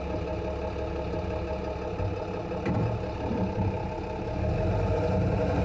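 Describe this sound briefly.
Road and drivetrain noise from beneath a Dodge Ram pickup driving on pavement, with the front axle turning along with the wheels.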